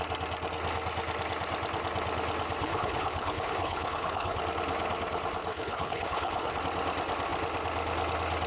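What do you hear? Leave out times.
Hightex 72008CS extra-heavy-duty automatic sewing machine running steadily, its needle stitching a thick-thread seam around a clamped shoe sole. It makes a rapid, even clatter over a steady low motor hum.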